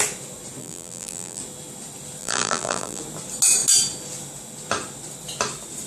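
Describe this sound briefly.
Metal spatula scraping and clinking against a baking tray and a glass serving plate as baked chicken pieces are lifted onto the plate. It comes in several short clatters.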